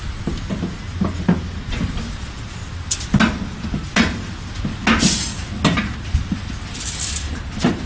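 Half a dozen sharp metallic knocks and clanks at irregular intervals, from work on steel rebar cages, over a low steady rumble.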